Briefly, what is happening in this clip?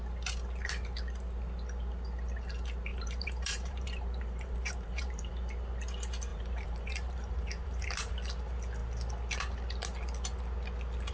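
A cat chewing dry kibble from a stainless-steel bowl.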